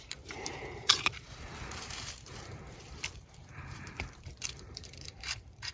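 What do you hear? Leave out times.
Gritty scraping and handling of a mud-caked Taurus GX4 pistol as grit is worked into it.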